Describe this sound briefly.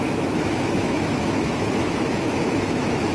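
Shallow river rushing over rocks: a steady rush of flowing water.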